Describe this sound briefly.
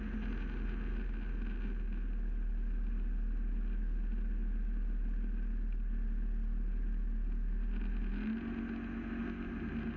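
Speedboat's inboard engine running under way at cruising speed, heard close under the engine hatch along with water rushing past the hull.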